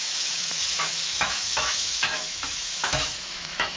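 Two metal spatulas scraping and clacking on a Blackstone flat-top griddle, about two strokes a second, as sautéing onions, peppers and mushrooms are tossed, over a steady sizzle of the frying vegetables.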